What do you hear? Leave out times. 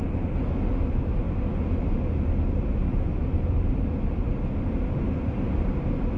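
Car cruising at steady highway speed: a steady low rumble of tyres on the road surface and the engine, with a faint steady hum running through it.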